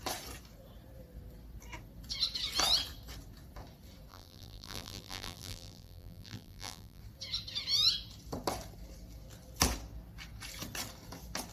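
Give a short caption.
Cardboard flap and box knocking, tapping and scraping as a cat bats at them.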